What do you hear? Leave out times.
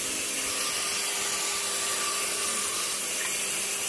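Band saw running steadily, its blade ripping through a wooden cricket bat blank, over a constant low motor hum.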